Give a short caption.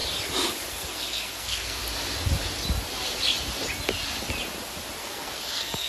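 Rural outdoor background.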